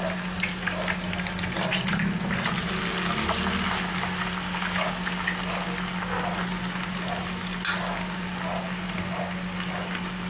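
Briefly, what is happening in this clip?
Chicken pieces frying in shallow oil in a nonstick pan: a steady sizzle with scattered pops and crackles, over a constant low hum. A few sharp clicks stand out.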